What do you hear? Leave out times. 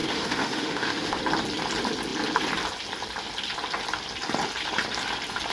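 Battered ikan lumek (Bombay duck) deep-frying in hot oil in a wok: a steady sizzle with fine crackling. The pieces are late in the frying, nearly crisp and dry.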